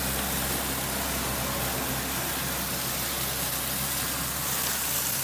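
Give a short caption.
John Deere 3720 compact tractor's diesel engine running steadily under load while driving a Fehrenbach Bingo 1.60 flail mower through tall grass, the flails adding a constant rushing noise over the engine.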